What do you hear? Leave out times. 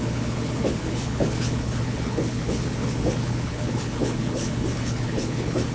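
Dry-erase marker squeaking and scratching across a whiteboard in many short strokes as numbers and fractions are written, over a steady low hum.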